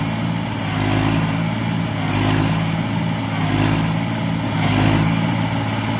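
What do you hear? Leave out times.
Massey Ferguson 241 DI tractor's three-cylinder diesel engine running hard, pulling a sugarcane-laden trolley that is bogged in a soft field. The engine note shifts several times as the throttle and load change, with a few short sharp knocks.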